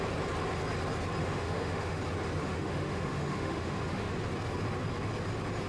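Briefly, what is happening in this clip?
Diesel multiple unit passing slowly at close range: its diesel engine running steadily, with wheels rolling and clicking over the rails.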